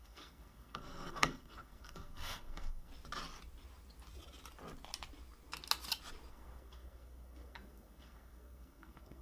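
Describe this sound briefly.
Close-miked chewing with small mouth clicks and smacks.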